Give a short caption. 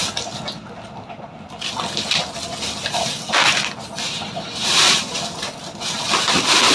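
Plastic food packets and a plastic bag rustling and crinkling as they are handled, in several bursts.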